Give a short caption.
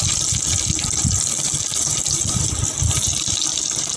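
Hot oil sizzling and crackling in a steel wok as pieces of chicken deep-fry over a wood fire.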